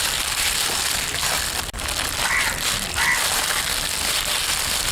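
Disposable plastic glove crinkling in rapid, irregular crackles as a hand rubs green masala paste into the skin of a large fish.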